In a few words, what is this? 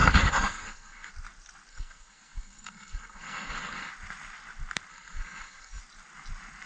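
rustling vegetation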